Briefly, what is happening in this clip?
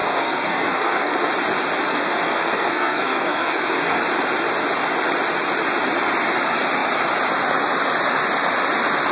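Steady rushing and splashing of a small woodland stream cascading over a rocky waterfall, running with rain from Hurricane Irene.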